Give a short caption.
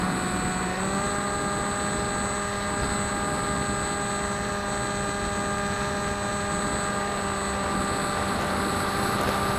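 The electric motor and pusher propeller of a Bixler 2 foam RC plane run steadily in flight, a pitched drone with wind rushing past the onboard camera.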